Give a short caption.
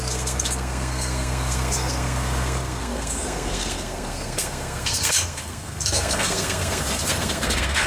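Small bottom-trawl fishing boat's diesel engine running steadily under way.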